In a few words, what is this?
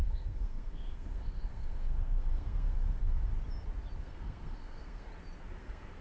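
wind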